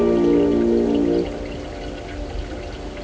Soundscapes > Nature
Public alarm for midday in Magome, Japan. 17/1/25
publicaddress, alarm, Japanese, Town, midday, middayalarm, alert